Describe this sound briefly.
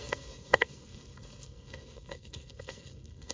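Chef's knife chopping garlic cloves on a wooden cutting board.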